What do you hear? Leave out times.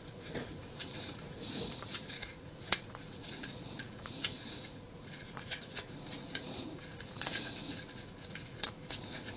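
Trimmer line being wound by hand onto a plastic trimmer-head spool.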